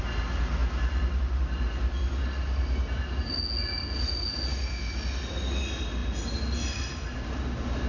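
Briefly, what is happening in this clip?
Amtrak GE P42DC diesel locomotive moving slowly past, its engine giving a low, steady drone.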